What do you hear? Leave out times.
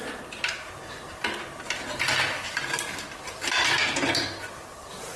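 A perforated mesh panel being handled and pressed into a PC case's plastic front bezel: about five light clicks and knocks spread out.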